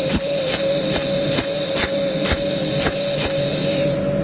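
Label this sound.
welding arc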